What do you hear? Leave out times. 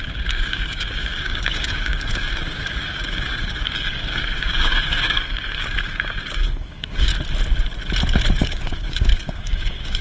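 Mountain bike descending a dirt and gravel forest trail: tyre noise and wind on the microphone, with the bike rattling and knocking over bumps.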